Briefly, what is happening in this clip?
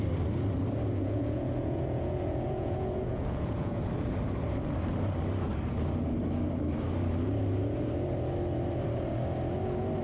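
In-car sound of a 602 Sportsman dirt race car's GM 602 crate V8 running on the track, its pitch wavering up and down a little with the throttle.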